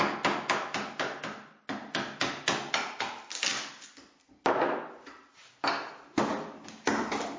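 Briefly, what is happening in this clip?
Hammer striking a wood-handled chisel in rapid runs of sharp blows with short pauses between. The chisel is knocking apart a wooden casting mould from around a cured epoxy-resin block.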